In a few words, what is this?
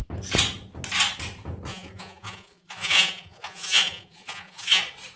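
scraping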